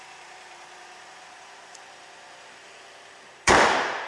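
A 2012 Toyota Highlander's 3.5-litre V6 idling steadily, then near the end the hood is slammed shut with one loud bang that rings away over about a second.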